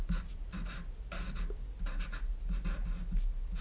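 Pen writing on paper: a quick run of short, irregular scratching strokes as handwritten characters are drawn.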